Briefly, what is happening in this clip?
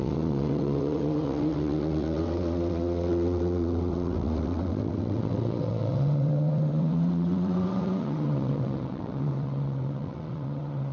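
Chevrolet Camaro SS's 6.2-litre V8 exhaust running at low revs with short throttle blips.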